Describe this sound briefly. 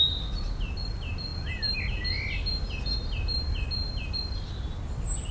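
Early-spring birdsong.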